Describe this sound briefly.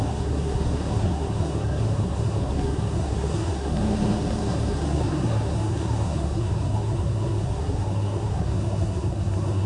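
Ducati Monster 620's air-cooled L-twin engine running steadily under way.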